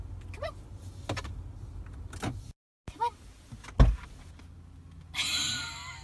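Low steady hum of a car's cabin, with a few faint short squeaks, a sharp thump about four seconds in, and a hissing whirr lasting about a second near the end.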